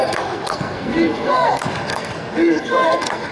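Basketball game sounds on a hardwood court: sneakers squeaking in short rising-and-falling chirps and a basketball bouncing in sharp knocks, often in pairs, over a background of arena crowd noise. A louder burst of crowd noise fades just after the start.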